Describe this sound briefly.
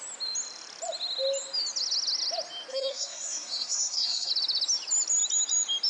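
Birdsong chorus: several small birds singing high trills and quick chirps.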